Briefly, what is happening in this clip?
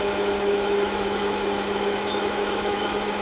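Hot-air popcorn popper running with a steady fan hum, with scattered light clicks of unpopped heirloom kernels blown out into the steel bowl: the load of small, light kernels is too little to hold them down, so the air throws them out before they pop.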